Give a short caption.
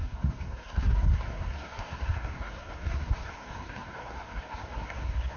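Shallow, rocky creek rippling and gurgling steadily over stones and around a boulder. The sound begins abruptly.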